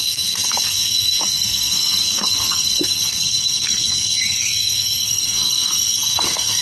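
Steady, even high-pitched chorus of forest insects, with faint scattered rustles and light clicks of dry leaf litter as mushrooms are cut and picked from the ground.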